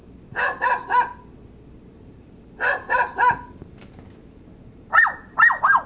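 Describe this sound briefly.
Recorded dog barks played from a dog-noises app on a smartphone speaker.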